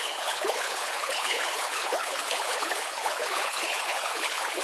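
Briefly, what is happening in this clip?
Mountain stream rushing over rock ledges in whitewater rapids: a steady rush of water with many small splashes, and no deep rumble.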